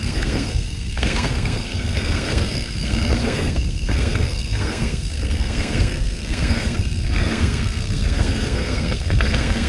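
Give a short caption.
Mountain bike rolling down a dirt singletrack: steady wind buffeting on the handlebar-mounted camera's microphone, mixed with tyre noise and the bike rattling over the ground.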